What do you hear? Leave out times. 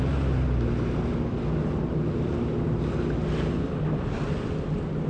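Sea-Doo RXT-X 300 personal watercraft's supercharged three-cylinder engine running at speed, its pitch climbing and falling several times as the throttle changes.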